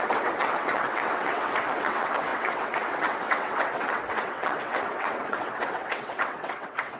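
Audience applauding: a dense patter of many hands clapping that thins out and stops near the end.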